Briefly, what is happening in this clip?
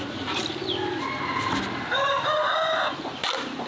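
A large knife chopping into and splitting a green bamboo pole.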